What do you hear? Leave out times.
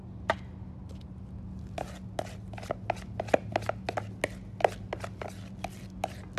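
A spoon scraping and clicking rapidly against a mixing bowl and paper muffin liners as batter is scooped and dropped into a muffin pan. It comes in three spells of quick clicks with short pauses between them, under a faint steady hum.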